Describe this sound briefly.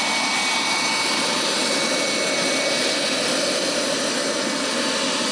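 Turbine-powered Vario XLC carrier model helicopter hovering: a steady high turbine whine over the rush of the spinning rotor.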